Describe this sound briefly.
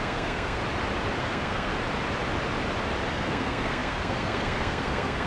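Waterfall: a steady rush of falling water, an even hiss that does not let up.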